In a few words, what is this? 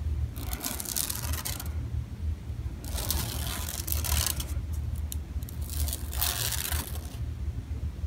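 nail scratching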